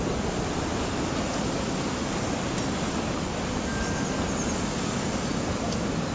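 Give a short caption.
Strong wind blowing through the trees and onto the microphone.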